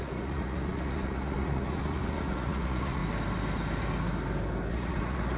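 Case IH Magnum tractor's diesel engine running steadily at idle, a low continuous drone.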